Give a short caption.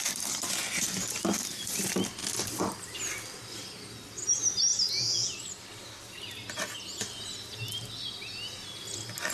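Small birds chirping in quick, high bursts several times over.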